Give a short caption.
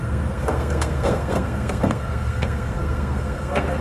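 Steady low hum of an idling engine with a faint steady whine above it, under distant voices. A few sharp knocks or clicks break in.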